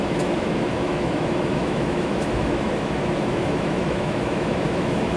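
Steady cabin noise inside an Airbus A321-211: an even rush of engine and air-conditioning noise at a constant level with a faint low hum, the engines holding steady power rather than spooling up.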